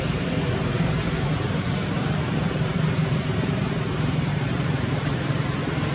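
Steady outdoor background noise: a continuous low rumble with an even hiss above it.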